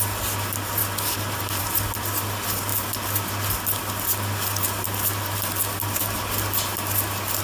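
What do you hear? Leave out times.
Knitting needles clicking faintly and irregularly as plain knit stitches are worked, over a steady low hum.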